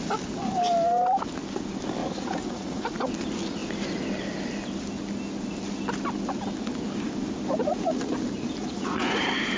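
A flock of hens clucking quietly as they forage, with one short drawn-out call about a second in and scattered soft calls and clicks after it.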